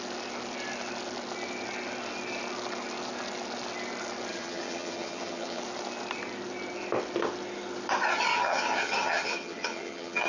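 Butter melting in a saucepan with a steady, gentle sizzle. About seven and a half seconds in, a metal utensil scrapes and knocks in the pot for a couple of seconds, and a short high-pitched tone sounds near the end.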